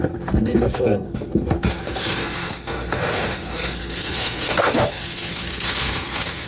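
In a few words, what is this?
parchment paper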